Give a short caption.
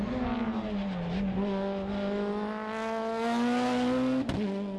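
Racing car engine at high revs. The pitch drops in steps early on as the car brakes and downshifts.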